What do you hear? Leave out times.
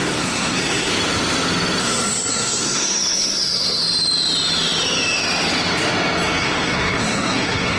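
CNC lathe with a bar feeder running with a steady mechanical noise.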